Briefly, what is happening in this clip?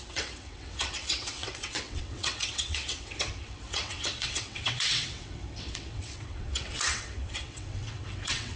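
Sleeved playing cards being shuffled and handled.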